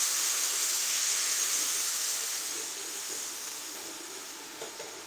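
Sizzling hiss of boiled vegetables and their cooking water hitting hot oil and spice masala in a kadai. The hiss slowly dies down over the second half.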